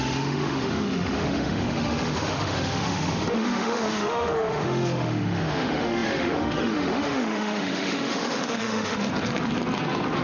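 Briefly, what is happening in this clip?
Several historic racing-car engines, among them a Porsche 908/03's flat-eight, running loud as the cars pull away and drive past one after another, their revs repeatedly rising and falling.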